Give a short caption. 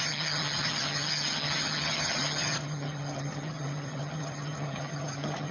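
Vegetables sizzling in hot oil in an iron kadai.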